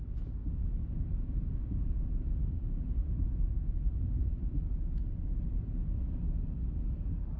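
A car driving, heard from inside the cabin: a steady low rumble of engine and road noise, with a few light clicks.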